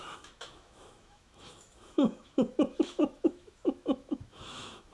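Soft-coated wheaten terrier whimpering: about ten short, falling cries in quick succession starting about two seconds in. The owner suspects a pinched nerve or thrown-out back.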